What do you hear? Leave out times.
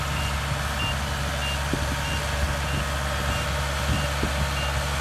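Kubota DC70 Plus combine harvester's 70-horsepower engine running while its reversing alarm beeps steadily in a high tone.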